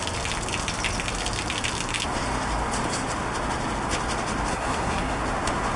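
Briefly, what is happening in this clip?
Snow foam fizzing and crackling with dense fine pops as it dwells and drips down a vehicle's bodywork.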